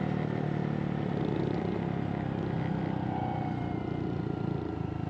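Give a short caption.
Motorcycle engine running on the move, its pitch rising and falling with the throttle.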